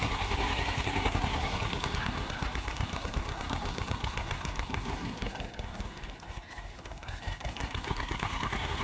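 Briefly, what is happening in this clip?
Swaraj 724 XM tractor's diesel engine running hard with an even low pulsing as it hauls a fully loaded trolley through loose sand.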